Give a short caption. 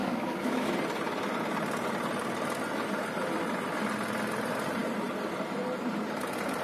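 HMT tractor's diesel engine running steadily.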